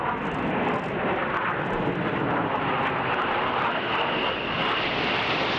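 Steady jet noise from a formation of seven BAE Hawk T1 jets with Rolls-Royce Adour turbofans, climbing overhead at high speed, with a faint high whine coming through about four seconds in.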